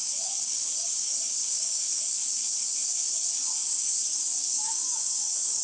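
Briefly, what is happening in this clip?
Loud, steady chorus of summer cicadas, a dense high hiss that does not let up, with faint voices of people in the background.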